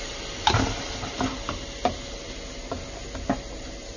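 Spatula stirring and scraping thick zucchini puree in a kitchen machine's stainless steel bowl: a few soft scrapes and light knocks, irregularly spaced, over a faint steady hum.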